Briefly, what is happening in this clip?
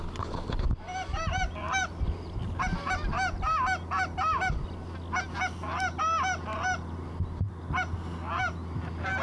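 A flock of Canada geese honking, many calls overlapping, over a low steady hum.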